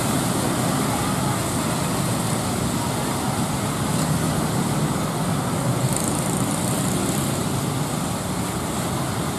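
Steady road-traffic rumble from motorcycles and cars idling and pulling across a railway level crossing.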